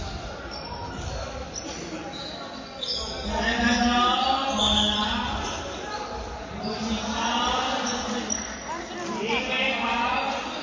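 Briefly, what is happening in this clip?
Voices of players and coaches talking and calling out in a large echoing gymnasium, with basketball bounces on the hardwood floor.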